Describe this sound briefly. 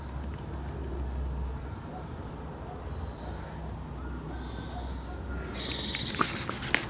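High-pitched chirping.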